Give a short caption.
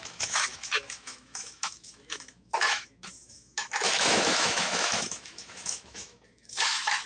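Crinkly potato chip bag rustling and crackling in several bursts as handfuls of ruffled potato chips are pulled out and put onto plates.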